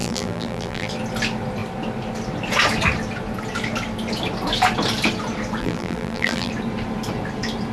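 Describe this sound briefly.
Small, irregular splashes and drips of bathwater as a young Java macaque swims and paddles in a filled tub.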